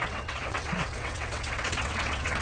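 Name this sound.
applause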